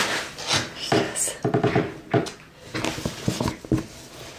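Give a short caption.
Stiff paper gift bag rustling and crinkling as hands handle it and work at its ribbon handles.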